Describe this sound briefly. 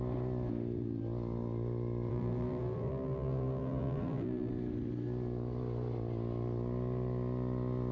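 YCF 125 pit bike's single-cylinder four-stroke engine running as it is ridden over dirt trails. The engine note mostly holds steady.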